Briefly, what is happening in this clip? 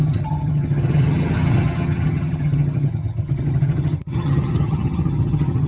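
Motorcycle engine running close by with a rapid firing beat.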